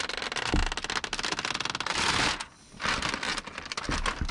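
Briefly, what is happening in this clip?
Old window tint film crackling and ticking as it is peeled off the glass after steaming, a dense run of small irregular clicks as the film and its adhesive let go.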